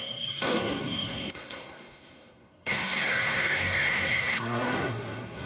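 Angle grinder grinding steel in two loud bursts, each followed by a short spin-down.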